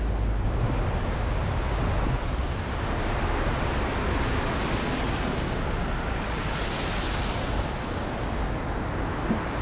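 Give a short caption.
Wind and road noise from a car driving on a wet road in heavy rain: a steady rushing hiss with a low rumble.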